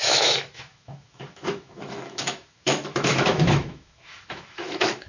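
Irregular knocks, bumps and rustles from a handheld phone being handled and moved about, with a sharp bump just after the start and a louder cluster of them about three seconds in.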